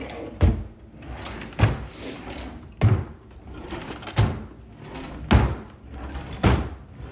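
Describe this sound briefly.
Kitchen cabinet doors being opened and shut one after another.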